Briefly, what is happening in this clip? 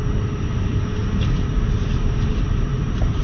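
Low, steady rumble of a car's engine and tyres heard from inside the cabin as the car pulls slowly away, with a faint steady hum beneath it.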